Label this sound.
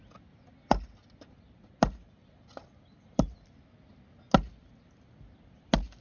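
pickaxe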